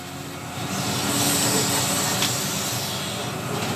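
Wheel loader's diesel engine working under load as the bucket pushes through brush and branches. The sound swells about a second in and holds steady.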